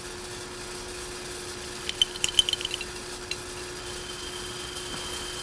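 Drill press running with a steady hum as a twist drill bores a hole through a thin metal enclosure. A quick run of ticks comes about two seconds in, and a faint high whine joins near the end.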